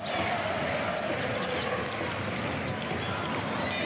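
Basketball being dribbled on a hardwood arena court, with short sharp strikes over the steady noise of the crowd and voices in the hall; the sound drops out for a moment just at the start.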